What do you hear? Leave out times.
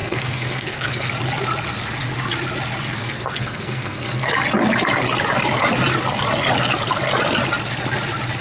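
Water pouring steadily into a basin, with hands splashing as bunches of turkey berries are rinsed under it.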